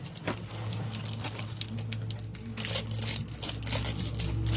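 Plastic candy cane wrapper crinkling and tearing as it is unwrapped and handled, in irregular crackles, over a steady low hum.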